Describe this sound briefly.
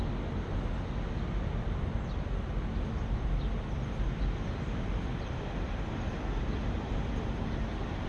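Steady engine noise from idling semi trucks and traffic.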